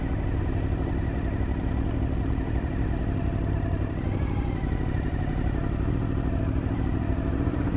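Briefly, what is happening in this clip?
Motorcycle engine running steadily at low road speed, heard from the rider's seat, with small rises and falls in pitch.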